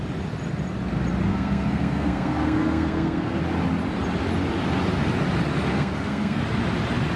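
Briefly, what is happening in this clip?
Heavy mixed traffic of small motorcycle and scooter engines and cars running past in a steady stream.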